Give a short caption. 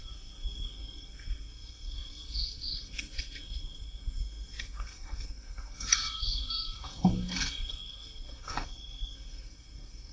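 Crickets calling at night: one holds a steady high trill that breaks off now and then.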